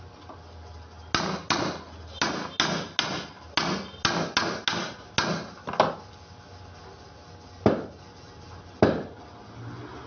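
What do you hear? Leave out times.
Repeated sharp blows on a forklift alternator's metal housing.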